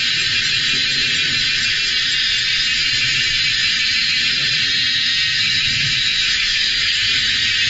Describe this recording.
Cicadas cry, Binaural recordings, Sony PCM D100+ Soundman OKM II